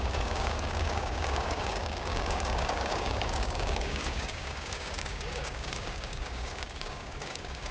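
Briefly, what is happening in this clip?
Heavy rain pattering densely on a moving car's roof and windscreen, heard from inside the cabin, over a steady low rumble of the car on the wet road.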